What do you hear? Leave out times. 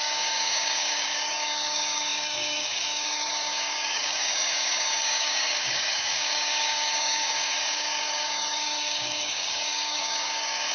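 CNC router spindle running steadily, its bit cutting a carved floral relief into an MDF panel. A steady whine runs throughout.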